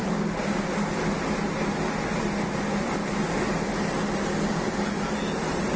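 Steady drone of a bulk carrier's engine and machinery heard on deck while under way: a constant low hum under an even hiss of noise.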